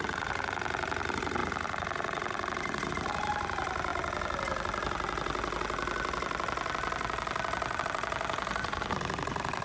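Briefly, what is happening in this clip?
Dematron DM-1280 computer-controlled industrial pattern sewing machine stitching through a quilted upholstery panel: a fast, steady run of needle strokes with a whine that rises and falls in pitch as the machine follows the pattern.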